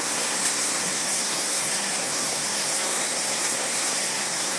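Steady rushing hiss of outdoor background noise, with two faint ticks, one about half a second in and one near three and a half seconds.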